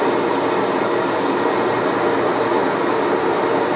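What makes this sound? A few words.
shower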